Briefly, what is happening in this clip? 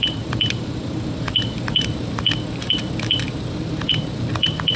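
Cordless phone handset keypad beeping as a long number is dialled: a short high beep with a faint click for each key press, about eighteen presses at an uneven pace.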